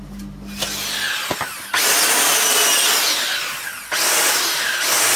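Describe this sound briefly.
DeWalt handheld circular saw spinning up with a rising whine.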